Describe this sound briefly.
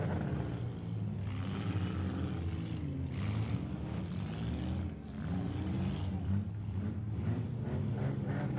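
Demolition derby cars' engines running hard and revving, with repeated short knocks of cars colliding.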